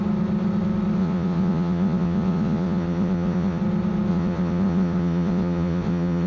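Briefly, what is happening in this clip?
Small quadcopter drone's electric motors and propellers whining steadily.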